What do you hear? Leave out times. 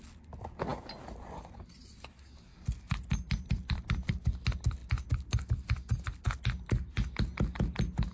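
Industrial sewing machine stitching a patch onto a leather jacket.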